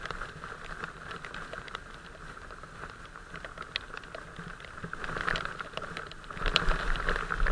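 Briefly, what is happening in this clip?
Rain pattering, with many scattered sharp taps of drops, over a steady wet hiss.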